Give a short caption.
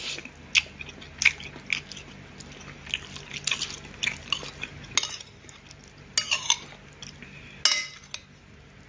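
A spoon clinking and scraping against a plate while scooping rice and broth: irregular sharp clinks, some louder than others.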